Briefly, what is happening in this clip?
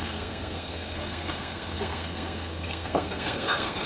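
Steady sizzling of food cooking in stainless steel pots on a professional kitchen stove, with clinks and scrapes of metal pots and utensils.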